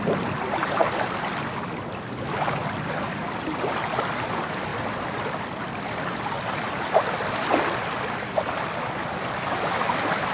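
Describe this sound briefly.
Soft ocean waves washing up on a beach.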